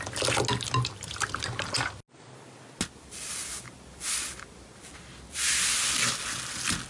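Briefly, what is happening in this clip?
Hands squishing and pressing clear purple slime in a glass bowl: dense wet squelches and clicking pops.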